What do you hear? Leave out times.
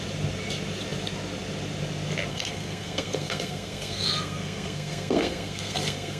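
Handling of earbud packaging: sharp clicks and taps of cardboard and plastic boxes with a little rustling.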